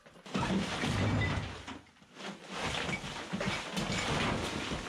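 Wheelbarrow load of rubbish and dust being tipped into a rusty metal trailer: a sudden rush of falling debris about half a second in, loudest in the first second, then rattling and scraping as the rest slides out.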